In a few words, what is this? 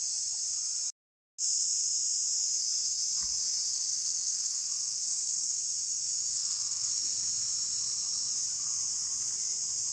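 insects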